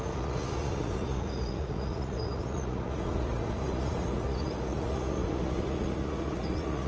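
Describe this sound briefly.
Wirtgen asphalt milling machine running steadily under load, its diesel engine and cutting drum grinding off asphalt as it moves forward, a continuous loud grinding with steady engine tones.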